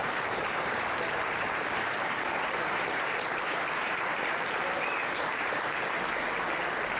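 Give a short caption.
Audience applauding steadily, with a voice or two calling out over the clapping.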